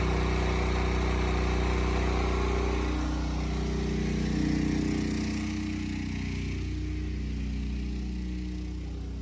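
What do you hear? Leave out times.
Westinghouse WGen9500 portable generator's single-cylinder gas engine running steadily under load while powering a house's 5-ton central air conditioner, without sounding strained.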